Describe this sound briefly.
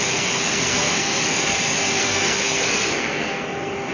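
Water rushing out of a water filter's purge line during a flush, over a steady hum.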